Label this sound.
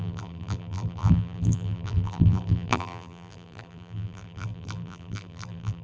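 computer mouse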